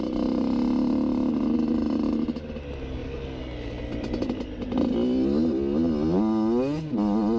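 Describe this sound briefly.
Motocross bike engine heard onboard, revving up and down as the rider accelerates and shifts through the gears.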